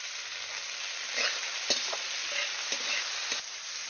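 Chopped vegetables sizzling in hot oil in a metal kadai, stirred with a metal spatula. The spatula scrapes and clicks against the pan several times over a steady sizzle.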